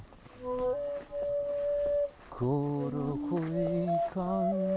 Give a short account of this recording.
session while walking in a wet zone of the woods. Recorded during KODAMA residency september 2009